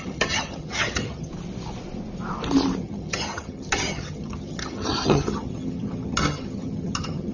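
Metal spoon scraping and clinking against a plate as peanut sauce is spooned over chicken satay skewers: a dozen or so short scrapes and clicks at irregular intervals.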